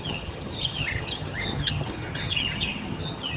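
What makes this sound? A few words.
bird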